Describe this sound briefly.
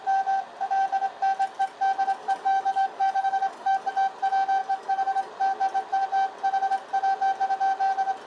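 Morse code (CW) signal heard as a single steady beep of about 750 Hz, keyed on and off in dots and dashes: a UK amateur contact on the 20 m band.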